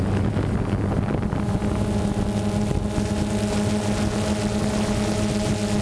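A steady motor hum holding one pitch throughout, with wind rushing over the microphone. It starts abruptly right at the beginning.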